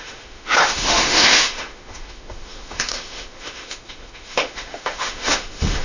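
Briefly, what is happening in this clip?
Intermittent handling noises from hands-on work at a table: short knocks and rustling or scraping bursts.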